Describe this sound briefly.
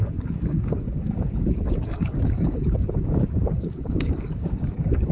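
Wind buffeting the microphone in a loud, steady low rumble, with choppy waves splashing against a canoe's bow.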